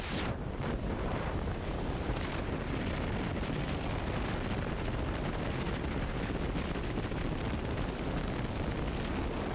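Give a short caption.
Freefall wind rushing loudly and steadily over a skydiver's camera microphone.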